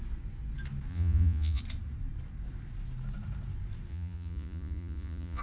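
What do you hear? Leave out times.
Light clicks and taps of metal parts and tools as a knock sensor is fitted to the back of a Mitsubishi 4G63 engine block.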